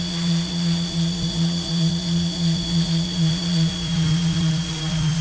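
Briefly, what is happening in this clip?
The three motors and propellers of a Flitetest Batbones tricopter, heard from the GoPro on board, run with a steady multi-toned buzzing whine.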